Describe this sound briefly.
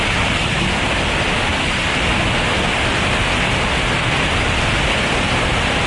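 Steady rushing of a large waterfall: falling water makes an even, unbroken hiss with a deep rumble underneath.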